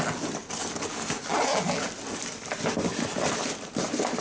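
Zipper on a brand-new nylon bowling bag being worked open, with the stiff fabric rustling and crinkling as hands pull the top compartment open in irregular tugs.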